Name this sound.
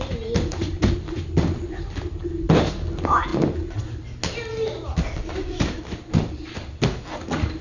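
footsteps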